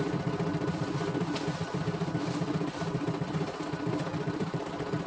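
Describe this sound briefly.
CNY E900 computerized embroidery machine stitching a test design: rapid, even needle strokes over a steady motor hum. The seller judges the test run to be smooth and free of trouble.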